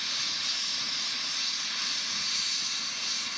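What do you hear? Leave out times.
Eurocopter EC135 helicopter's twin turbine engines and rotor running on the ground before take-off: a loud, steady high-pitched turbine whine.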